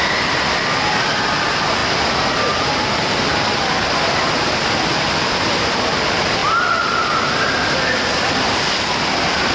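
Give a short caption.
Indoor water park din.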